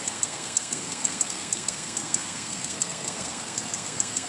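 Insect chirping: short, high-pitched chirps repeating steadily at about six a second over faint outdoor hiss.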